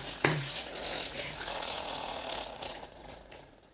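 Small plastic Chicken Little spinning-top toy set going through its gear: a couple of clicks, then a whirring, rattling spin that dies away over about three seconds. The gear is not engaging well, and the owner doesn't think it is really connecting.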